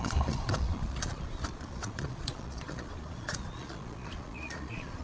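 Light, irregular clicks and taps of a line spool being seated on a lasso-tying tool and its thumb wheel done up. The clicks thin out in the second half.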